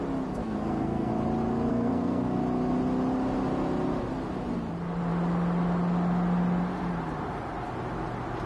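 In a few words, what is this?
car exhaust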